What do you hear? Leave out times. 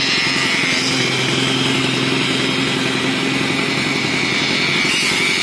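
Small engine-driven concrete needle vibrator running steadily while its needle is worked into freshly poured slab concrete to compact it, giving a continuous engine drone with a high whine over it.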